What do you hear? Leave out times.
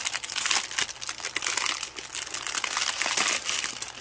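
Clear plastic bag holding packets of diamond-painting drills crinkling and rustling as it is unrolled and handled, in a dense, irregular crackle of small clicks.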